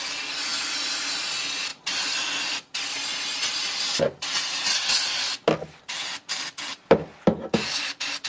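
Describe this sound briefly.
Aerosol brake parts cleaner spraying into an open differential housing in long hissing bursts, flushing out old gear-oil residue.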